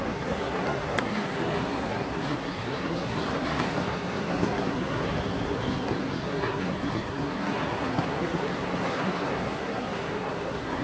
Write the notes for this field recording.
In the fishing port, Waves, Zoom H2n MS+XY